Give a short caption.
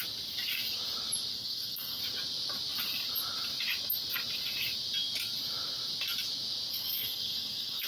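Garden rake's tines scraping and clicking on dry, stony ground in irregular strokes.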